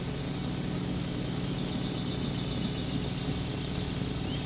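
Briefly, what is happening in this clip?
Steady hiss and low hum under faint outdoor ambience.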